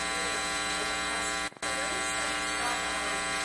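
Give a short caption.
Steady electrical buzz made of many evenly spaced tones, with a faint, distant voice of an audience member asking a question off-microphone underneath.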